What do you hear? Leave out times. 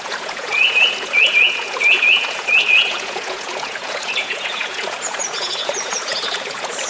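A small songbird calls over a steady background hiss.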